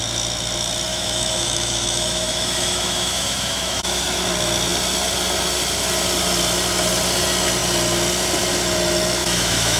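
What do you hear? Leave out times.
Kubota M6040S tractor's diesel engine running steadily under load as it plows through flooded rice-paddy mud.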